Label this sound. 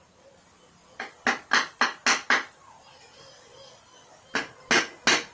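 hammer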